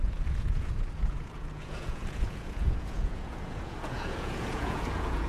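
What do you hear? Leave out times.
Wind buffeting the microphone and rain on an umbrella.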